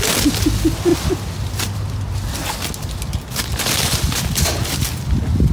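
Apple-tree branches and leaves rustling and shaking as a dog pulls at them, with irregular sharp crackles, the loudest just after the start. A quick run of about five short squeaks comes in the first second and a half.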